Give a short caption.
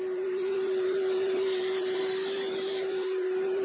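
Shop vacuum running steadily for dust collection at a pocket-hole jig, a constant hum with a single unwavering tone.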